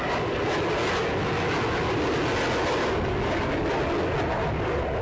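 Blue Angels F/A-18 Hornet jets flying past the crowd, their jet engines making a loud, steady noise.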